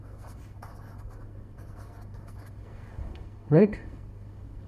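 Pen scratching across paper in short irregular strokes as words are handwritten, over a low steady hum.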